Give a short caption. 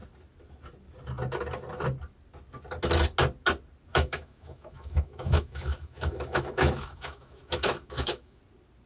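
Screws being backed out of the sheet-metal disc clamp bracket of a Yamaha CDC-625 CD changer with a hand screwdriver.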